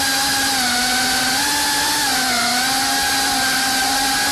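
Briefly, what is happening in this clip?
A Geprc Cinelog 35 FPV cinewhoop's brushless motors and propellers whining, heard from the onboard camera.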